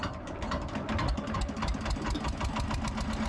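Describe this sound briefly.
Fishing boat's inboard engine speeding up.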